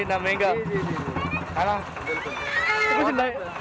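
Men talking in conversation, over a steady low hum of street traffic engines.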